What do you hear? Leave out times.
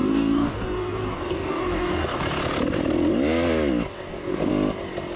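Motorcycle engine being ridden hard, its pitch repeatedly climbing under throttle and falling off as the rider shifts and backs off.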